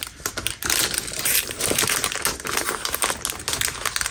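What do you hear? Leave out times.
Paper and its packaging crinkling and rustling as papercraft borders with gold-foil corners are slid carefully back into their pack: irregular soft crackles throughout.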